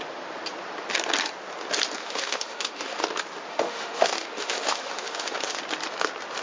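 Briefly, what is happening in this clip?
Packet of stuffing mix crinkling and crackling as hands pull at it, struggling to open it.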